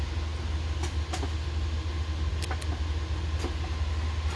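A few light clicks of a multimeter test lead's red alligator clip being handled and clipped onto a back-probe pin, over a steady low hum.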